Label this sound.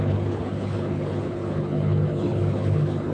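boat engine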